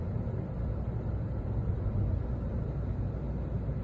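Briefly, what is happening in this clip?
Steady road noise inside a car's cabin at highway speed: a low rumble of tyres on the pavement and the engine, unchanging throughout.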